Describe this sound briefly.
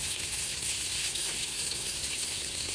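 Potato and chicken cutlets shallow-frying in very little oil in a frying pan, a steady sizzle.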